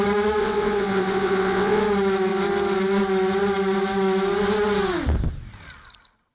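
ZMR250 quadcopter's brushless motors and propellers buzzing steadily in flight, their pitch wavering slightly. About five seconds in the motors spool down with a steeply falling pitch and a knock as it sets down in grass, followed by two short high beeps.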